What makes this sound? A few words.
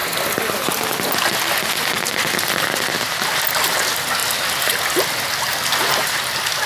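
rain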